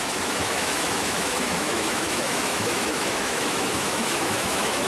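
Steady rushing splash of several swimmers racing freestyle, arms and kicks churning the water, with faint voices under it.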